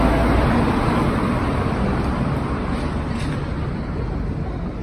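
Street traffic noise: a steady low rumble and hiss from passing cars that slowly fades.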